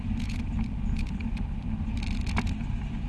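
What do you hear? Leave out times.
Side-by-side UTV engine running steadily while it drives a bumpy, rocky trail. Frequent short knocks and rattles of the chassis and loose rocks are heard over the engine drone.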